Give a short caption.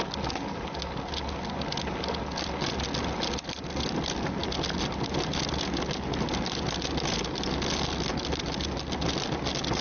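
Mountain bike ridden along a dirt trail.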